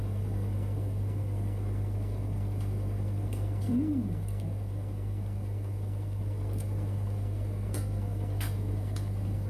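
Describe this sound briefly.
A steady low hum runs throughout.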